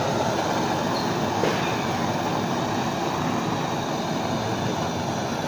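Two butane gas torches burning steadily with an even, continuous hiss, with a faint click about one and a half seconds in.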